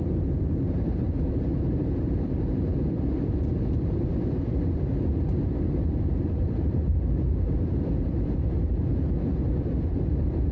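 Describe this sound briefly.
Steady cabin noise of a jet airliner during its descent: engine drone and rushing airflow heard from inside the cabin, with a faint steady hum.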